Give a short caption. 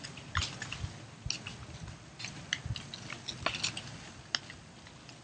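Still-green elm leaves shed after a hard freeze, falling and landing on pavement and dry grass.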